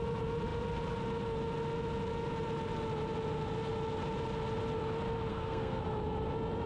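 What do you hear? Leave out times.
Seven-inch AOS Falcon 7 FPV quadcopter's T-Motor F90 motors and propellers whining steadily in flight.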